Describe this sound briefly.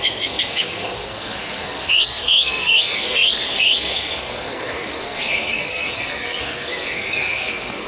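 Wild birds singing.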